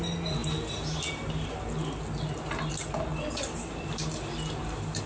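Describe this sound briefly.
Eating rice by hand from a steel plate: scattered small clicks and ticks as fingers and rings touch the plate while mixing the food, over a steady low hum.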